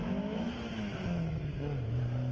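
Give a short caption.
Slalom cars' engines accelerating hard and lifting off in turn through a coned course.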